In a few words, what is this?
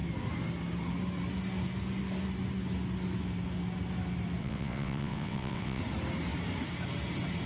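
shredder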